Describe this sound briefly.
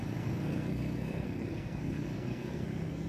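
A motor vehicle engine running steadily with a low, even hum.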